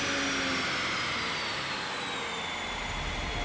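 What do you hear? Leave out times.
Hyundai Genesis G70 3.3 Turbo on a chassis dyno coasting down after a full-throttle pull.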